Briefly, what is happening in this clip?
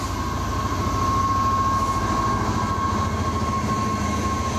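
Class 67 diesel locomotive 67014.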